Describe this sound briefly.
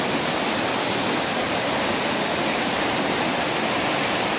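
Water rushing over a mill weir and churning through the mill race, a steady, unbroken rush.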